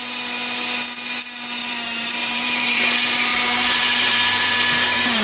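Dremel rotary tool with a small ball-shaped cutter running at a steady whine, grinding into a hollow copper rivet pin in a potentiometer's plastic switch casing for a moment about a second in. Near the end it is switched off and winds down with a falling pitch.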